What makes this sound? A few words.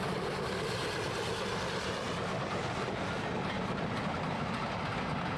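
steam train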